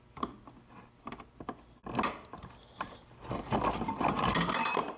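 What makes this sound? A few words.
ratchet wrench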